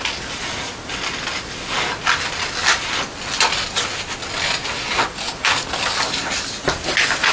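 Scissors cutting along the edge of a sheet of paper: a series of crisp snips at uneven intervals, with light paper rustle between them.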